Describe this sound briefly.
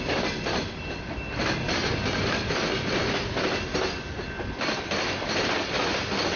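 Empty open-top coal hopper cars of a long freight train rolling past, wheels clicking and cars rattling steadily.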